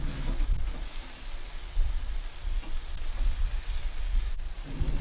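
Chicken leg quarters sizzling on a wire grill grate directly over a charcoal and walnut-wood fire, as their juices drip into the flames. A steady low rumble runs underneath.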